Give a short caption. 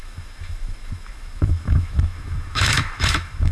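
Irregular low thuds of body movement and footsteps picked up by a body-worn camera's microphone.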